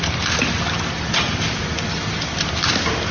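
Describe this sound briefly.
Tofu tray-sealing machine running with a steady low hum.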